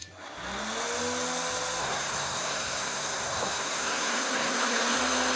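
Hot-air popcorn maker switched on with a click. Its fan motor spins up over about a second with a rising hum, then runs steadily with a loud whirring blow. The kernels inside are being heated and have not yet started to pop.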